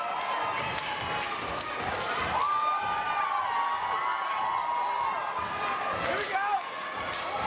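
Step team stomping and clapping on a wooden stage: a run of sharp hits, several to the second, over a crowd cheering and shouting.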